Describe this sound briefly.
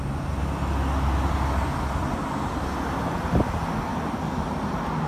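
Motor vehicle noise.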